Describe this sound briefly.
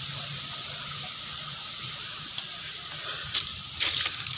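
Shallow river flowing steadily past a muddy bank.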